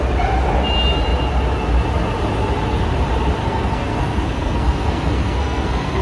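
Orange Line metro train moving along the station platform: a steady low rumble of wheels on rail, with a faint steady whine above it.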